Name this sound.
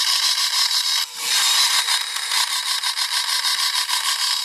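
power tool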